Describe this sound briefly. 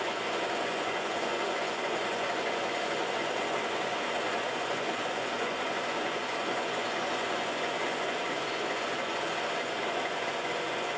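Film projector running steadily, its motor and film mechanism giving an even mechanical whir and clatter.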